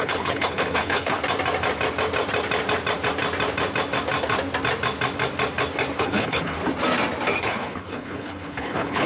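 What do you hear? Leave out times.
Excavator-mounted hydraulic rock breaker hammering rock in rapid, steady blows, over the diesel engines of tracked excavators.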